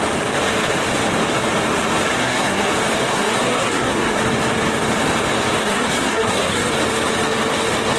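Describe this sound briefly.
Claas Lexion combine harvester running and cutting wheat close by: a loud, steady machine noise from its engine and threshing gear.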